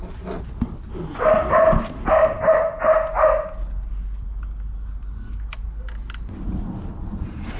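A dog barking, a quick run of about six short barks starting about one and a half seconds in, followed a few seconds later by a few faint light clicks.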